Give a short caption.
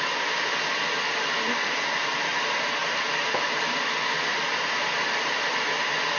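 Bee vacuum motor running with a steady, unbroken whir.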